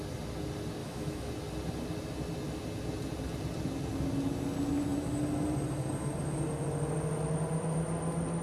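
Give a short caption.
The twin pusher Pratt & Whitney PT6A turboprop engines of a Piaggio P180 Avanti, heard from inside the cockpit, spooling up as power is advanced for takeoff.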